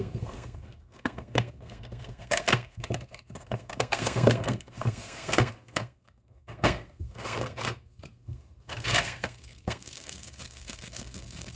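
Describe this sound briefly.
Clear plastic wrapping crinkling and rustling in irregular bursts as a boxed model airliner is handled and pulled from its plastic box tray.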